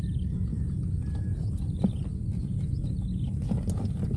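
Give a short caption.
Outdoor ambience by the water: a steady low rumble with scattered light clicks and ticks.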